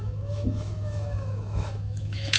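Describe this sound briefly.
Cardboard trading-card hanger box being torn open by hand: small clicks and rustles.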